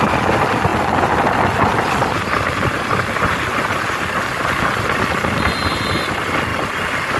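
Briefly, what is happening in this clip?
Wind rushing over the microphone, mixed with engine and road noise from a moving vehicle.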